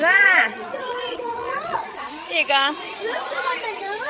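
Young children's voices chattering and calling out over one another, with a loud high-pitched call just after the start and a short, sharp squeal a little before three seconds in.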